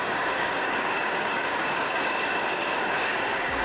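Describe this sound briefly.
Handheld hair dryer running steadily, blowing air over the hair as it is dried and styled.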